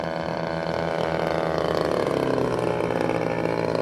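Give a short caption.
DLE 35cc single-cylinder two-stroke petrol engine of a radio-controlled bush plane in flight, growing louder as the plane comes nearer.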